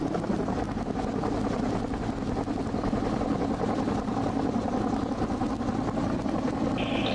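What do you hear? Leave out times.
Search-and-rescue helicopter hovering close overhead: steady rotor and engine noise.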